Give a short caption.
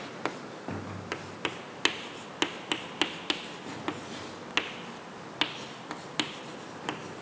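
Chalk tapping and scratching on a chalkboard while an equation is written.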